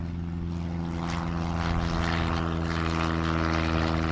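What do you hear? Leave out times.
High-wing single-engine light aircraft taking off.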